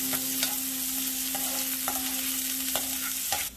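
Chopped onions frying in hot oil in a metal pan, sizzling as they are stirred with a metal slotted spoon that clicks and scrapes against the pan several times. The sizzle cuts off abruptly near the end, leaving a quieter, low steady background.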